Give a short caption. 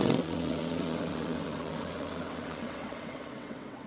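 A vehicle engine under way on the road, accelerating with its pitch rising through the gears. There are sudden drops at the gear changes, and it eases off between bursts of acceleration.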